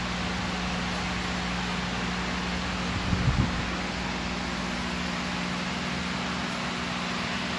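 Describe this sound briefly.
Steady hum and hiss of running grow-room fans, with a low steady tone throughout.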